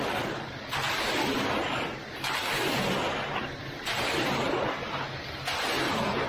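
Concrete rake pulled in repeated strokes through wet, loose high-slump concrete. There are about five strokes, one every second and a half, each a sharp click as the blade lands followed by a wet scraping slosh.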